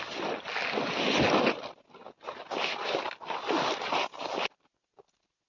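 Rustling and crinkling of a Coleman two-person tent's carry bag and packaging as it is handled and unpacked, with a dull thump about a second in. The rustling stops abruptly a little before the end, leaving only a few faint ticks.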